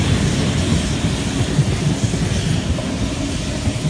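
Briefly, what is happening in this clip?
A steam-hauled passenger train's tender, tank wagon and carriages rolling past close by, their wheels clickety-clacking in a quick run of clicks.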